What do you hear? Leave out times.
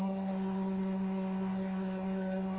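Electric drive motors of a 1:40 scale radio-controlled model catamaran ferry whining steadily under way.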